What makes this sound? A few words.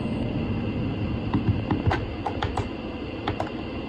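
remote control buttons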